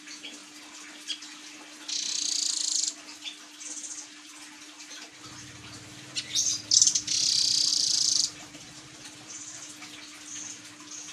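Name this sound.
nuthatch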